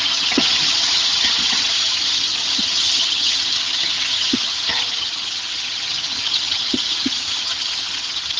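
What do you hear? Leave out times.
Chopped tomatoes sizzling in hot ghee with browned onions in a large metal cooking pot.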